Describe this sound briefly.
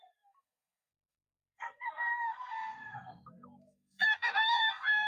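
Gamecocks crowing: four long crows one after another, the last two the loudest.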